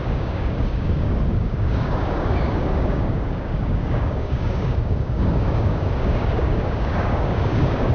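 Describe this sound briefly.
Ocean waves breaking and washing up a sandy beach.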